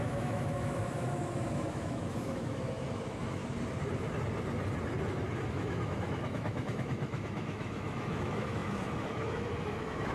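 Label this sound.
freight train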